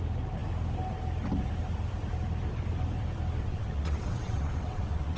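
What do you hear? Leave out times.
Steady low hum of an idling vehicle engine.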